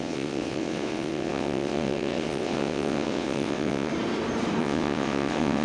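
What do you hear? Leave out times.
Em-series metro train (Ema-502 head car, built 1975) accelerating out of the station past the platform.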